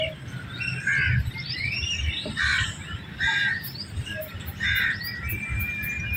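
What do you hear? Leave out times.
Many birds chirping and calling without a break, several voices overlapping, with a low uneven rumble underneath.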